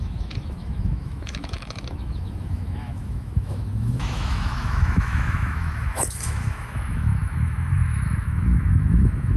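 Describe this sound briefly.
Wind rumbling on the microphone on an open golf course, with faint voices. A few sharp clicks stand out, from golf clubs striking the ball.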